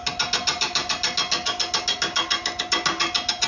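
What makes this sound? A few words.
wood lathe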